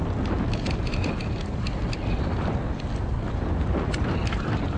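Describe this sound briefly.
Wind rushing over the microphone of a moving bike, with its tyres rolling over a dirt trail covered in fallen leaves. Many light clicks and rattles are scattered through it.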